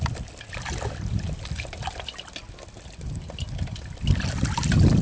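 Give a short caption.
Shallow muddy paddy water trickling and splashing as hands work in it, with small scattered clicks.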